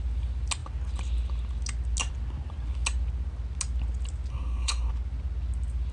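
Close-up mouth sounds of eating ripe mango: sucking and chewing soft, stringy flesh pulled from the peel, with sharp wet smacks and clicks of the lips and tongue about once a second, five of them louder than the rest.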